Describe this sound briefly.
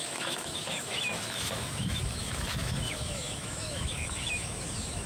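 Birds chirping again and again, with a steady high-pitched hiss.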